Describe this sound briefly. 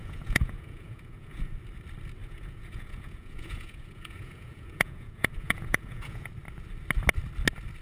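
Mountain bike riding down a dirt trail: a steady rumble of tyres on the ground and wind on the microphone, with frequent sharp clacks and rattles as the bike jolts over bumps.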